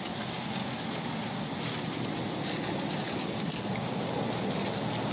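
Dry fallen leaves crackling and rustling underfoot as a small monkey walks across leaf litter, a few sharper crunches about halfway through, over a steady low background noise.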